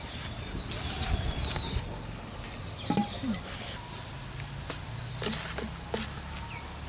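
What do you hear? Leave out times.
A steady, high-pitched chorus of insects, with scattered knocks and scrapes of a spoon and lid on a clay cooking pot.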